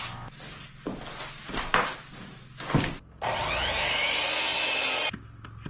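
Wooden boards knock three times. Then a power saw spins up and runs for about two seconds, rising in pitch, and cuts off suddenly.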